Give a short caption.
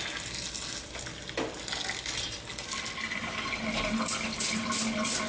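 A chime rings.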